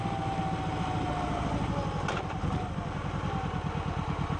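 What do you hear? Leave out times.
Motorcycle engine running under way, its pitch changing as the throttle and gears change.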